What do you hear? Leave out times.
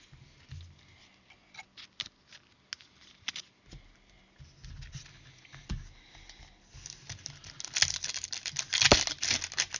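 Foil trading-card pack wrapper being torn open by gloved hands.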